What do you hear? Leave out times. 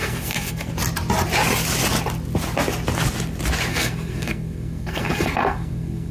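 A gift box and its packaging being opened and handled: scattered clicks and taps.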